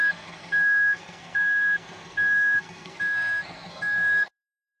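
Reversing-type alarm beeping: six even single-tone beeps, about one every 0.8 s, over a low steady engine hum. All sound cuts off abruptly about four and a half seconds in.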